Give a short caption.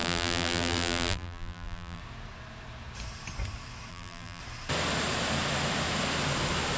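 Workshop compressed-air and machinery noise: a steady rushing hiss over a low hum.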